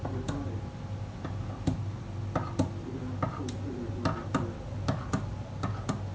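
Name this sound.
scissors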